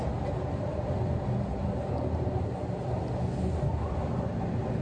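Hungerburgbahn funicular car running along its track, heard from inside the cabin: a steady low rumble of wheels and running gear.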